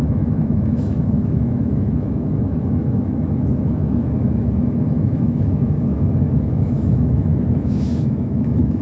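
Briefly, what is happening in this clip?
Inside a moving car's cabin: steady low rumble of the engine and tyres on the road while driving.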